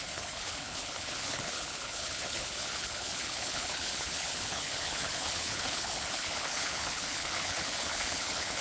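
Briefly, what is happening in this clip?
Steady rush of flowing water that grows gradually louder.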